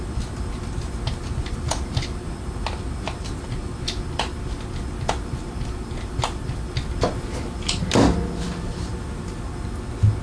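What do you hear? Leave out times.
Scattered small clicks and taps of the metal parts of a Penn Senator 113H reel being handled and its side-plate screws worked with a screwdriver.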